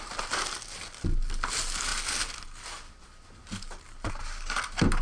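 Crinkling and rustling of a cardboard outer box and its packaging as it is handled and lifted off a card-box briefcase, with a thump near the end.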